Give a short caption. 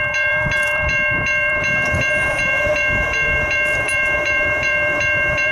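Railroad grade-crossing bell ringing with rapid, even strikes as a train approaches.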